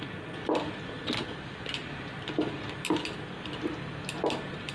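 Wooden spatula stirring chicken in a thick cashew-and-yoghurt gravy in a metal pan, knocking against the pan's side and bottom in about seven irregular knocks.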